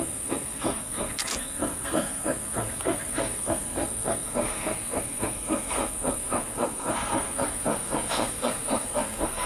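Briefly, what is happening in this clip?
JS-class 2-8-2 steam locomotive working a train of open wagons, with a steam hiss. Its exhaust chuffs start faint.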